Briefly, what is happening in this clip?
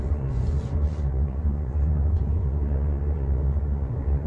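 Steady low rumble inside a cable car cabin as it travels down the line.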